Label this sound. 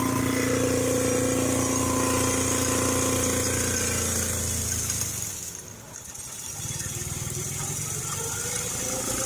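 engine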